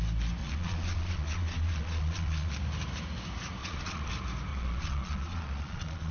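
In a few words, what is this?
sandpaper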